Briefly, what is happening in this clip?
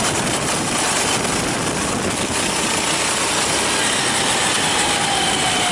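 Go-kart engine running hard and loud, its pitch rising and falling with the throttle.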